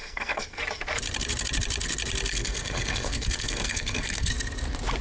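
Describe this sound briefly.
Irregular light clicks and rubbing as fingers handle a small nylon control horn and pushrod clevis against a model plane's covered elevator.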